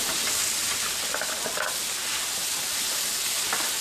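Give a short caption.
Flat noodles with bean sprouts and scallions sizzling on a flat steel griddle, a steady hiss.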